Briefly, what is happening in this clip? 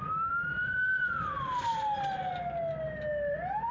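Ambulance siren heard from inside the cab. It starts on a rapid yelp.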